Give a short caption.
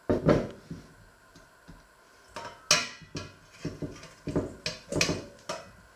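Cookware being handled on a wooden worktop: heavy thumps as an enamelled pot is set down.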